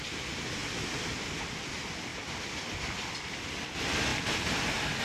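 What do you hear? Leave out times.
Landslide debris, mud, rock and a collapsing house's wreckage, sliding and crashing down the slope: a continuous rushing rumble.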